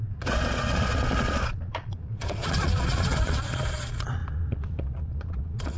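Cordless DeWalt impact driver running in three bursts, its hammer mechanism rattling as it backs out the Jeep Gladiator's T45 Torx windshield-frame bolts.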